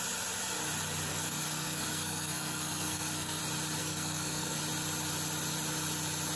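Milling machine spindle driving a five-flute solid carbide end mill at 1700 RPM through a metal part under coolant spray, making a steady cutting drone over a constant hiss. About half a second in, a steady low hum joins and holds as the tool settles into the cut.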